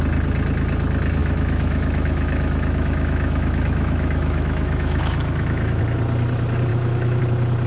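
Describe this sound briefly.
Tractor engine running at low speed, steady and loud, its note shifting a couple of times as the rear tyre rolls over a basketball. There is no bang: the ball does not burst.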